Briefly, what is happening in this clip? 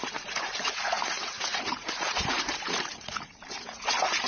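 Water splashing and sloshing as a plastic toy crane truck is swished and rubbed by hand in muddy water.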